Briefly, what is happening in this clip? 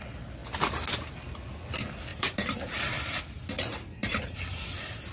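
A spatula knocking and scraping against a metal kadai as chopped greens are stirred, in irregular strokes, over the low sizzling hiss of the greens steaming in a little boiling water.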